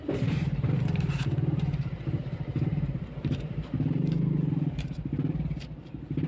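Motorcycle engine running, its low, rapidly pulsing sound swelling and easing off several times.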